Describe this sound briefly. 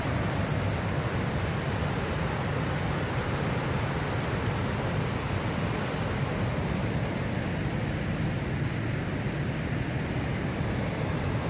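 Steady, loud rush of a waterfall running high after heavy rain, the full, muddy flow pouring into its plunge pool and churning through rapids below; an even noise that does not change.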